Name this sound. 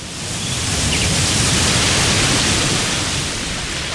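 rushing water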